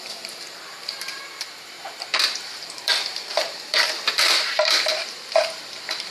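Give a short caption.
Cumin seeds and dried red chillies sizzling in hot oil for a tadka (tempering), with a steady hiss.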